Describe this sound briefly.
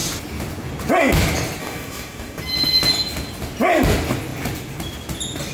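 Boxing gloves striking heavy punch bags: scattered thuds, three of them loud.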